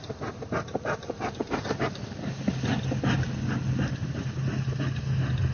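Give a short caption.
Bee smoker puffed in a quick run of short bursts.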